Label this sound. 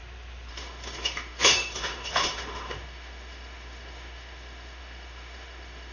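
kitchen utensils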